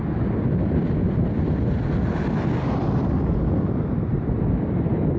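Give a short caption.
Boeing 767 twin jet engines running as the airliner taxis at low power, a continuous jet rumble and hiss, with wind buffeting the microphone in repeated gusts.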